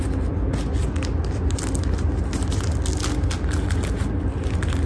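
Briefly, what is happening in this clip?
A printed toothbrush wrapper being torn and peeled open by hand.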